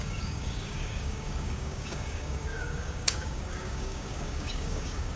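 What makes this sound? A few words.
outdoor ambience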